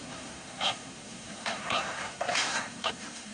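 Typing on an iPhone's on-screen keyboard: about eight faint, short ticks of keystrokes, unevenly spaced, starting about half a second in.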